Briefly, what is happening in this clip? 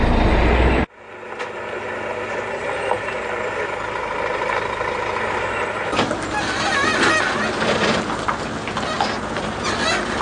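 Loaded log truck's diesel engine running at a crawl, with a few sharp clanks and a brief pitched tone.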